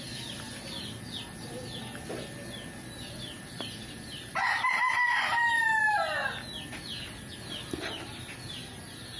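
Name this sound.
rooster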